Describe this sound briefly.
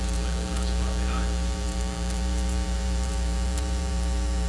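Steady electrical mains hum with many evenly spaced overtones, loud and unchanging.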